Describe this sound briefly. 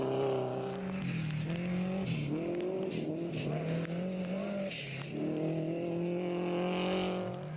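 Three rally cars come through a gravel corner one after another, engines revving up and dropping back through gear changes, each giving way to the next.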